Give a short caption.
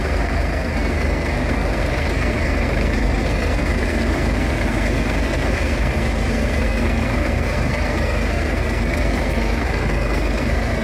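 An engine idling steadily.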